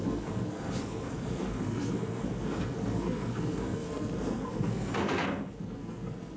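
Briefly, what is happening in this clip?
The wooden machinery of a working windmill running: a steady rumble with a rhythmic clatter from the gearing and millstones.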